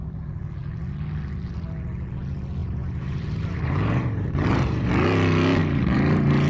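Formula Offroad racing buggy's engine, steady at first, then revving hard from about three and a half seconds in, its pitch rising and falling again and again as it drives up a steep dirt slope under full load.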